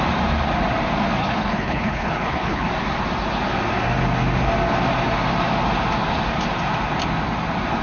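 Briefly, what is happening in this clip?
Steady vehicle and traffic noise heard from inside a parked car.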